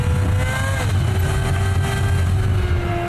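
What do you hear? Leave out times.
Truck engine and road noise in fast-forward playback: a steady pitched engine whine over heavy low rumble.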